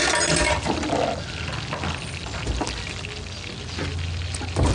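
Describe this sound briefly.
Bowls and food being handled at a kitchen counter: scattered knocks of bowls set down on the stone countertop and food being scooped and scraped from one bowl into another.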